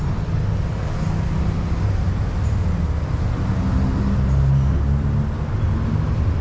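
Vespa scooter engine running on the move, under a steady low rumble of wind and road noise. The engine note strengthens a little about four to five seconds in.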